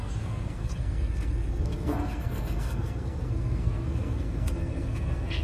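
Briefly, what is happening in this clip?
A person eating noodles: faint slurping and chewing with a few light clicks of a metal fork, over a steady low rumble.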